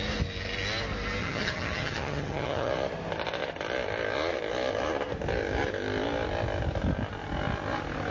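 Dirt bike engines running and revving, their note wavering up and down over a steady noisy background.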